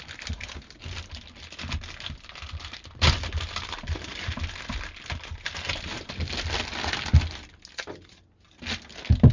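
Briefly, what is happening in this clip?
Clear plastic bag crinkling and crackling as hands peel and unwrap it.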